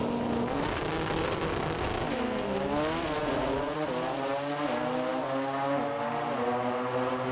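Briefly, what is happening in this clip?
Drag-race Toyota Starlet engines held at high, steady revs during smoky burnouts, tyres spinning on the pavement.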